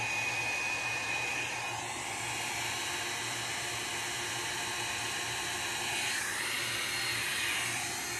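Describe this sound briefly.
Small handheld heat gun running steadily, blowing hot air over wet alcohol ink on tiles.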